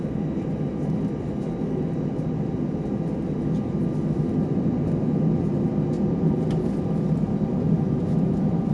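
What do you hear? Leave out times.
Airbus A320 jet engines heard from inside the cabin over a steady rumble.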